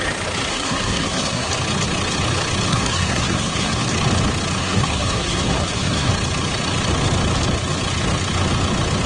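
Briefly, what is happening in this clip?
Diesel engine of a 2014 John Deere 410K backhoe idling steadily, heard close up from the open engine compartment.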